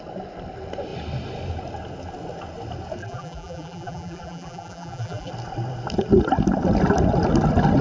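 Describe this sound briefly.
Scuba regulator breathing underwater, close to the microphone.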